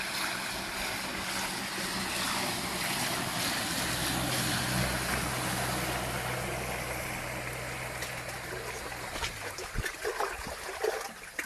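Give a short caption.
Small open boat driven by an electric-converted outboard motor passing close by.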